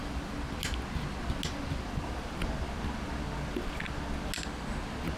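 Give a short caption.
Metal spoon clinking and scraping against a small glass bowl while mashing shrimp bouillon cubes into hot water to dissolve them: a handful of sharp, separate clinks over a low, steady background hum.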